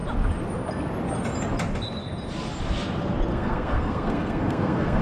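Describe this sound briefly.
Open-air soccer match ambience: a steady low rumble and hiss, with distant voices calling out on the field.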